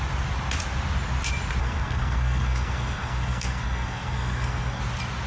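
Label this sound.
wood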